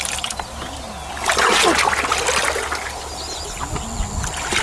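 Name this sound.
water splashing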